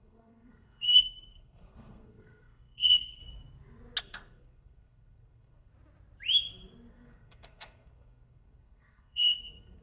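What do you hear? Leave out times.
A caged rose-ringed parakeet whistling.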